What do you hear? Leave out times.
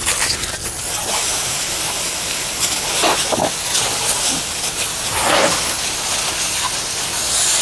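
Water spray from a hose hissing onto a fiberglass boat deck, rinsing off scrubbed-in deck cleaner.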